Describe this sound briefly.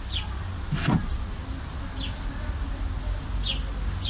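A bird chirping: short, high, falling chirps, about five of them at uneven gaps.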